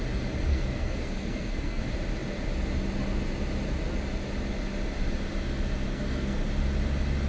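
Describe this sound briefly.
Steady low rumble of a car driving along a smooth road, heard from inside the cabin.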